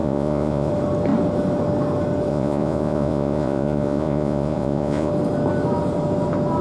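E721-series electric train standing at the platform, its on-board equipment giving a steady hum with one held whine over it, and a few faint clicks.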